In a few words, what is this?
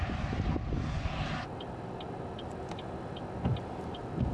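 car engine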